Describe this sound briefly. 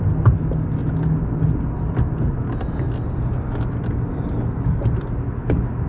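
Electric trolling motor humming steadily.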